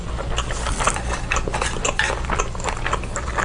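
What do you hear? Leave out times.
Close-miked eating sounds: a person biting and chewing a spicy chicken skewer and tteokbokki rice cakes.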